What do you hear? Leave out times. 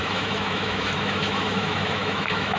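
Plastic spatula stirring a thick wet bait mixture in a plastic bowl.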